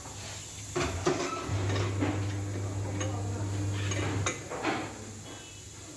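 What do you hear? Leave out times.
Metal clunks and clatter from a tyre wheel being mounted on a wheel balancer and its clamp nut worked onto the shaft, with sharp knocks now and then.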